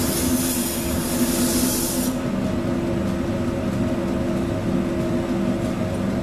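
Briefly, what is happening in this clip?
Belt grinder running with a steady hum.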